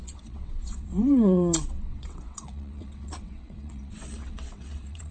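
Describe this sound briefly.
Close-up chewing and lip-smacking of a mouthful of butter chicken and rice, with scattered small clicks.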